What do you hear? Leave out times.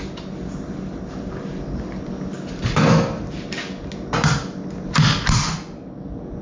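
Sharp metallic clicks from a Ruger 10/22's bolt and trigger being worked by hand, the rifle freshly fitted with a BX trigger: about a dozen separate clicks at irregular intervals, some in quick pairs.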